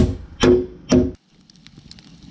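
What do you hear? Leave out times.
A run of hammer blows nailing down spruce floorboards over a steady low hum.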